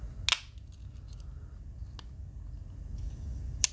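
Swiss Army knife tools snapping against their backsprings as they are folded and opened: two sharp clicks, about half a second in and near the end, with a fainter click in between, over a low steady rumble.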